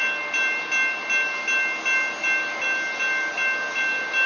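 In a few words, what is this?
crossing bell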